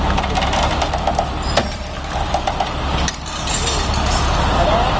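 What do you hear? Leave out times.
A truck engine running steadily at idle while a winch cable drags an overturned car from its side back onto its wheels, with a few sharp clicks and knocks from the car body and cable as it rises.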